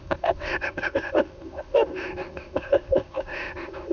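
Rapid run of short, high animal calls, each one dropping sharply in pitch, several a second.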